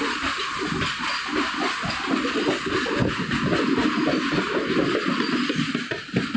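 Steady rushing running noise of a moving passenger train heard from its open doorway: wheels on the rails and a rush of air, even in level throughout.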